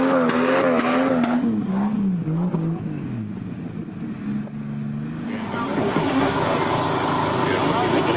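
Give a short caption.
Off-road 4x4 engine revving.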